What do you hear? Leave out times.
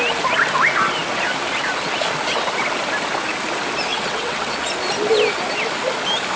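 Shallow stream running over rocks, a steady rush of water, with small birds chirping throughout.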